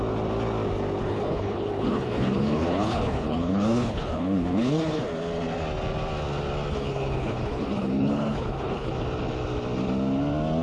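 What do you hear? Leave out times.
1992 Kawasaki KX250's single-cylinder two-stroke engine under way, its pitch climbing and dropping again and again as the throttle is opened and eased off.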